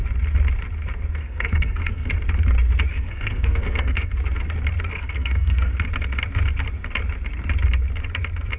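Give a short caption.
Wind buffeting the camera microphone in gusts, with water rushing and splashing along the hull of a sailboat under sail.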